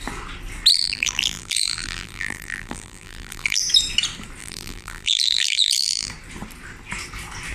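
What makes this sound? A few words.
lovebird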